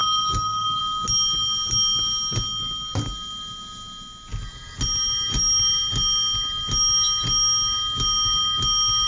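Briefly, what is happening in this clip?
Electrically driven Meccano clock strike mechanism.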